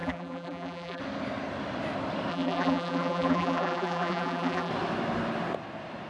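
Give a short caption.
Heavy semi-truck diesel engines running as the trucks pull loaded lowboy trailers past, with the engine pitch rising and falling. A few short, high hisses come later on.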